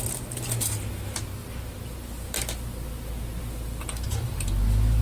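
Small metal model parts and a plastic parts bag being handled: light clicks and rustles, with one sharper click about two and a half seconds in. A low steady hum comes up near the end.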